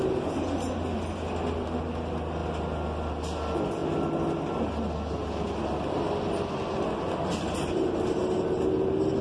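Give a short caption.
Interior of a New Flyer XN40 city bus under way. The Cummins Westport L9N natural-gas engine and Allison B400R automatic transmission drone steadily, with road rumble. The engine note rises and drops several times as the bus speeds up and slows.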